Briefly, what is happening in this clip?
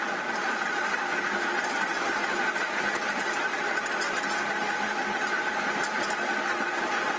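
Open crossbench electric tramcars of the Manx Electric Railway running side by side at steady speed: a steady whine of traction motors and gearing over the noise of wheels on the rails, with a few faint clicks.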